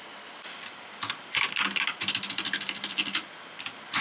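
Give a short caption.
Computer keyboard typing in two runs of keystrokes.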